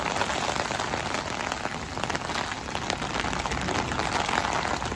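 Steady rain falling on a city street, a dense, even patter of many small drops.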